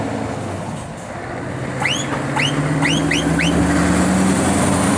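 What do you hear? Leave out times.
Heavy freight lorries driving past one after another. The first pulls away with its engine rising in pitch through the gears.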